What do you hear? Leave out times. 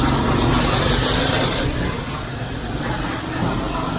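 Street traffic: a steady low rumble of motor vehicles.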